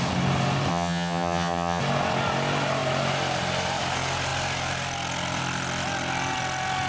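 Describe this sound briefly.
ATV engines running, one revving hard with a wavering pitch as its wheels spin in deep mud, the sign of a quad bogged down and fighting for grip.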